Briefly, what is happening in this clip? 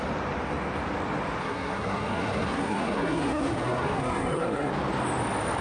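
City street traffic.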